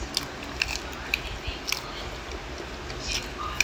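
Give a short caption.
Close-up eating sounds.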